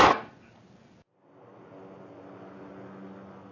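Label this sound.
gunshot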